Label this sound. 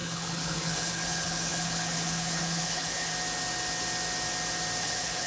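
CNC spindle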